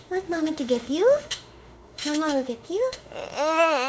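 A toddler babbling wordlessly: a string of short, high-pitched vocal sounds that swoop up and down in pitch, the longest one near the end.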